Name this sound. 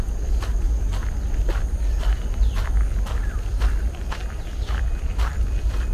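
footsteps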